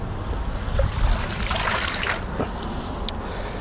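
Water trickling and dripping off a wet cast net and its rope as they are hauled up out of the water hand over hand, with a low steady rumble underneath and a few small ticks.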